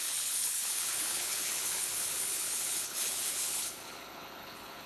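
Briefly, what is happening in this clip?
Compressed-air blow gun hissing loudly as it blows sawdust off a freshly CNC-routed MDF sheet.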